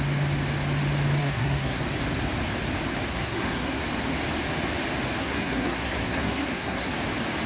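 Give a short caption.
Water rushing steadily over the gates of a river dam spillway.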